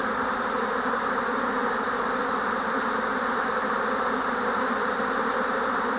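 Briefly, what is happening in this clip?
A swarm of Japanese honeybees in flight, the colony pouring out during swarming: a dense, steady hum of countless wingbeats.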